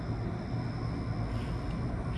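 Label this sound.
ambience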